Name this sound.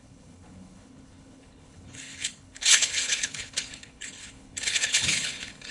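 garbage truck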